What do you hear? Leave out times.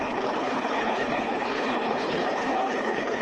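Steady, loud din of a busy exhibition hall, an even rushing noise with no pauses or clear rhythm.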